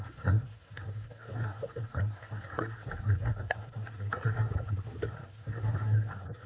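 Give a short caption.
Muffled, uneven low rumble of a race boat's outboard engine idling, rising and falling throughout.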